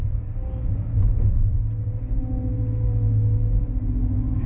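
Caterpillar 320 excavator's diesel engine running steadily, heard from inside the cab while the bucket digs into mud. A faint whine wavers in pitch over it as the boom and bucket move.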